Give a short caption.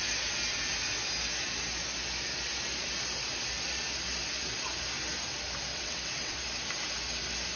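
A steady high hiss of background noise.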